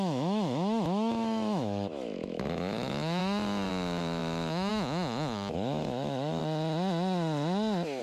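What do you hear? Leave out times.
Gas chainsaw boring into the trunk of a leaning dead maple with a dull chain.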